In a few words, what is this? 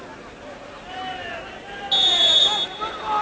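whistle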